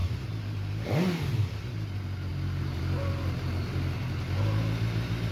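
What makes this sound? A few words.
motorcycle exhaust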